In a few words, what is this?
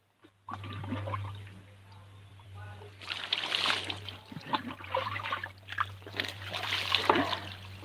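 water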